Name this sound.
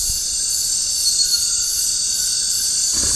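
tiger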